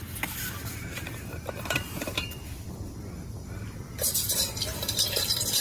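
Light metallic clinks as the cap of a stainless steel water bottle is unscrewed. From about four seconds in, water pours from the bottle into a stainless steel billy pot.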